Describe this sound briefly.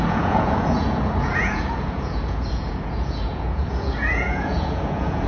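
Steady background noise coming in through an open doorway.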